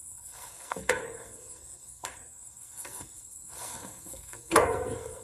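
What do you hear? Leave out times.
Scattered sharp metal clanks and knocks with a short ring from work on the rear hitch of a tractor.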